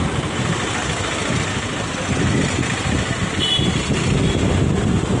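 An electric fan blowing close to the microphone: a steady rushing noise with an uneven low rumble of air buffeting the mic.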